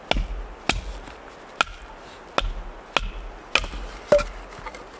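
Batoning firewood: a baton striking the spine of a knife driven into a log to split it. There are seven sharp knocks, about half a second to a second apart.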